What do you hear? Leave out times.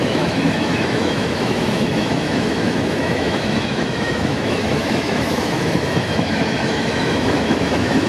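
CSX manifest freight train's cars rolling steadily past, a continuous rumble and clatter of steel wheels on rail.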